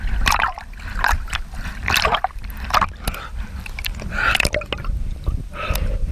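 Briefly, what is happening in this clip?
Lake water splashing and gurgling around a handheld GoPro as a swimmer dips it in and out of the surface, with many sharp splashes.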